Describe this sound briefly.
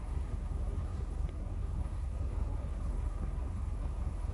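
Steady, loud low rumble of a large vehicle engine, with a faint steady hum above it.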